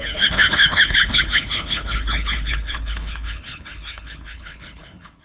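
A rapid run of short chirping calls, about five a second, loudest at the start and fading away over several seconds.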